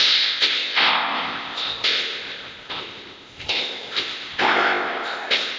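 Squash ball being struck with rackets and hitting the court walls in a rally: about ten sharp smacks, each ringing on in the court's echo.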